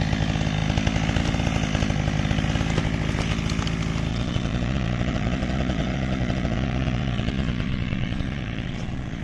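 An engine running steadily at constant speed, its pitch easing slightly lower about seven and a half seconds in.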